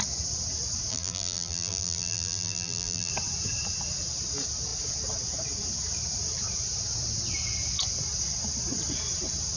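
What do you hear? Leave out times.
Insects droning steadily on one high pitch without a break.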